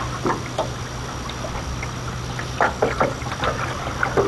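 Short splashes, drips and knocks of a caught golden perch being handled and unhooked inside a landing net, the loudest cluster a little under three seconds in, over a steady low hum.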